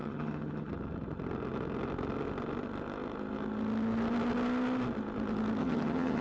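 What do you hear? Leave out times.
KTM Duke 250's single-cylinder four-stroke engine running on the move, close to the exhaust, over steady wind and road noise.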